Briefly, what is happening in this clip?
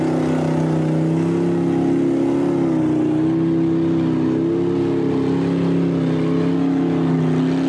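Engines of lifted mega mud trucks on giant tractor tires running under load through deep mud. The loud, steady drone slowly rises and falls in pitch.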